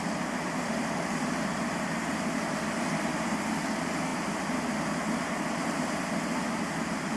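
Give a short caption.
Heavy truck and crane diesel engines running under load in a steady, unchanging drone as a heavy-haul tractor tows a 500,000-pound crane up a steep hill.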